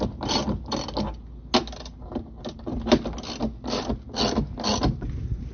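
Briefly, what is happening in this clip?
Hand ratchet wrench clicking in quick, evenly repeated strokes as it turns the puller that presses a cutless bearing out of a boat's propeller shaft strut.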